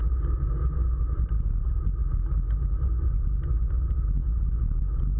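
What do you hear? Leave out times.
Wind on the microphone of a camera mounted on a road bicycle while riding, a steady low rumble with a constant higher hum running through it.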